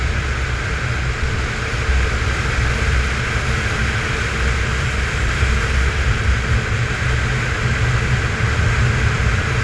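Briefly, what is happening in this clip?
Wind rush on the action camera's microphone over the hiss of grooved urethane longboard wheels rolling on wet asphalt, a steady deep rumble that grows louder as the board picks up speed on a fast downhill run.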